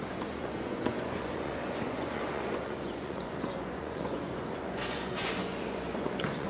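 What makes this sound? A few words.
ambient noise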